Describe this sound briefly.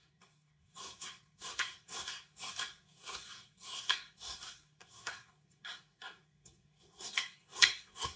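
Kitchen knife chopping an onion on a cutting board.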